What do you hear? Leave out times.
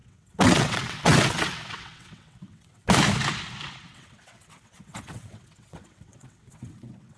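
Single-action revolvers firing blanks from a galloping horse, about ten sharp shots in quick runs, each ringing in an indoor arena.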